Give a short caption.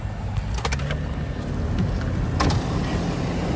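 Road and engine noise inside a moving car, growing steadily louder as the side window opens, mixed with the rolling rumble of a freight train of empty coal cars running alongside.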